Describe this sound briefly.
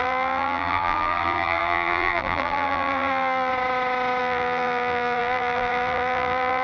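Honda CBR sportbike engine heard from onboard, with wind rushing over the microphone.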